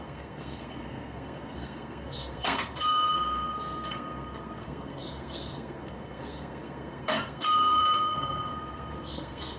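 Large prayer wheel turning and ringing its bell: two strikes about four and a half seconds apart, each a quick double knock followed by a clear ring that fades over a second or so, one strike per turn of the wheel.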